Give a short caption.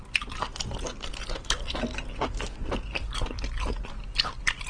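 Close-miked eating of cooked sea snail meat: steady biting and chewing with many sharp, wet mouth clicks throughout.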